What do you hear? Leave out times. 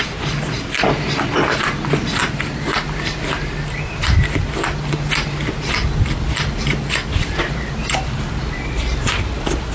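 Hand-operated diesel fuel primer pump with new O-rings being pumped by hand.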